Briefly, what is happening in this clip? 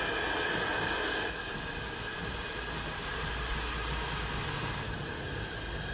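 Steam hissing from the George England saddle-tank locomotive Palmerston as it moves off slowly, over a low rumble.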